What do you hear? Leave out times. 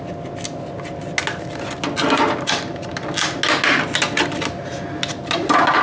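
Clear plastic clamshell packaging of a RAM stick being handled and pried open: a run of sharp, separate plastic clicks and snaps, with a few short rustling scrapes of plastic on plastic in between.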